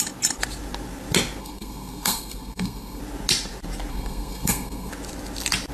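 A metal spatula clicking against a clear plastic makeup case and powder cup as loose face powder is transferred: a series of sharp clicks, about one a second, the loudest a little over a second in.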